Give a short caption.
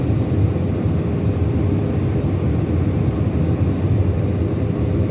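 Jet airliner cabin noise in flight: a steady low roar of the engines and rushing air, heard from a window seat over the wing, with a faint steady hum on top.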